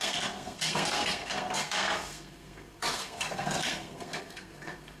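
Kitchen clatter: utensils and containers clinking and knocking on a worktop, in a dense run of clinks over the first couple of seconds and a second short flurry about three seconds in, then only faint handling.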